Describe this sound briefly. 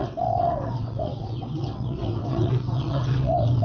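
Spotted dove cooing.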